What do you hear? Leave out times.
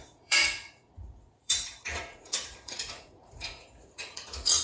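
Steel washers and nuts clinking and rattling as they are fitted onto a threaded rod, with wooden 2x4 blocks knocked and shifted against a trailing arm, setting up a homemade press for a polyurethane bushing. Sharp, irregular clinks come in clusters.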